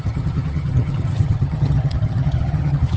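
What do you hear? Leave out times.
Motorcycle running with heavy wind noise over the microphone while riding.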